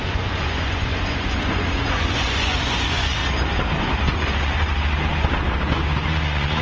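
PATH commuter train running close by: a steady low hum and rail rumble, with a brief hiss about two and a half seconds in and a second low tone joining about halfway through.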